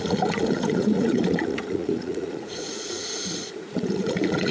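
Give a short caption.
Scuba diver breathing through a regulator underwater. Each breath is a short hiss on the inhale.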